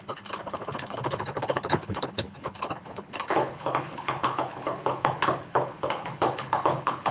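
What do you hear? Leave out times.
A drinking straw stirring milk in a glass tumbler, knocking and scraping against the glass in quick, irregular clicks.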